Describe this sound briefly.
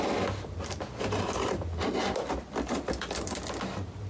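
Packing tape on a cardboard box being slit with a small knife and pulled up: a series of short scratchy rasps and clicks.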